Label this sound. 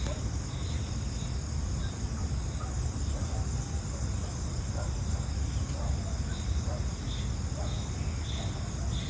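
cricket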